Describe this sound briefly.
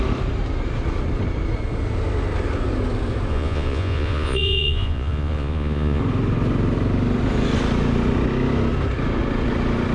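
Bajaj Dominar 400 single-cylinder engine running on the move, its pitch rising and falling with throttle and gear changes.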